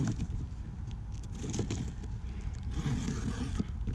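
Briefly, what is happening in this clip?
Cardboard shipping boxes being handled and their packing tape slit with a pocket knife: repeated scrapes and crackles, in clusters, over a steady low rumble of wind on the microphone.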